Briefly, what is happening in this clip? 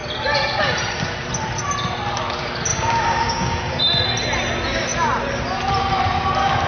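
Indoor youth basketball game: a basketball dribbling and bouncing on a hardwood court, with brief high squeaks of sneakers on the floor, amid echoing voices of players and spectators in a large gym.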